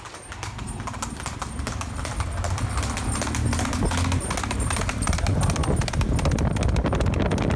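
A horse's hooves striking a paved road at a fast gait, a rapid run of clattering hoofbeats that grows louder as the horse approaches and passes close.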